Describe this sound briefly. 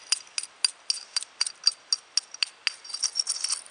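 A sandstone hammerstone knapping the edge of a slate piece.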